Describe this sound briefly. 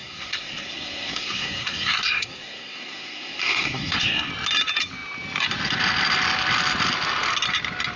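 Metal zipline gear: carabiners and trolley clinking and rattling against the steel cable.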